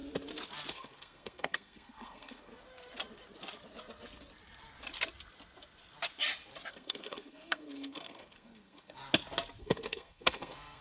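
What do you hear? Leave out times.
Farmyard poultry calling, over scattered clicks and knocks.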